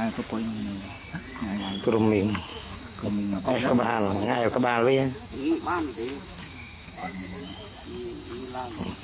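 Steady, high-pitched insect chorus droning without a break, with a voice coming and going over it, loudest about halfway through.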